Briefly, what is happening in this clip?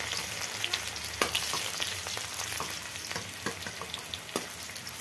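Hot oil sizzling in an iron kadai as chicken feet deep-fry, with the clink and scrape of a metal skimmer.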